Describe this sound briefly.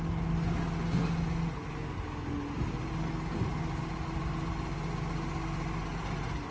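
Diesel garbage truck's engine running steadily as the truck moves slowly along.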